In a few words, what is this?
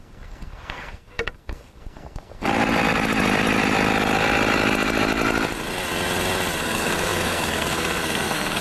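chainsaw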